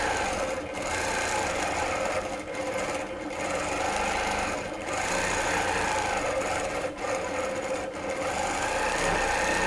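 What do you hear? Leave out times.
Longarm quilting machine stitching continuously.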